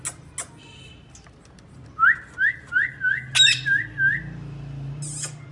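Indian ringneck parakeets calling: a quick run of about seven short rising whistled chirps about two seconds in, with a sharp screech cutting into them. A harsher screech follows near the end. Two sharp clicks come at the start.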